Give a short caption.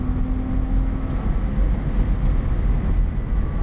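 Porsche 987 Boxster S driving at speed, heard from inside the cabin: a steady, loud low rumble of road and wind noise under the faint note of its flat-six engine.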